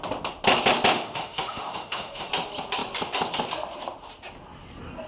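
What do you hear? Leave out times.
Airsoft guns firing in rapid bursts.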